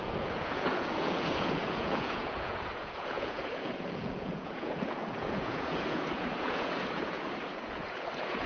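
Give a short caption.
Rough sea surf washing and churning over rocks, with water splashing close to the microphone and wind buffeting it. A continuous loud rush that swells and ebbs.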